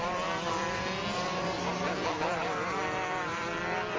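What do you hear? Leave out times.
Racing karts' 125cc two-stroke engines buzzing, more than one at once, their pitch rising and falling as they rev.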